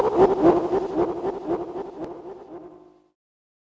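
A drawn-out laugh, a quick string of ha-ha pulses that sink slowly in pitch and fade away, dying out about three seconds in.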